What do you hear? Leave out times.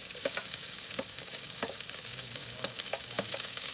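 Sliced red onion sizzling in hot oil in a cast-iron skillet, stirred with a wooden spoon, with occasional light clicks of the spoon against the pan.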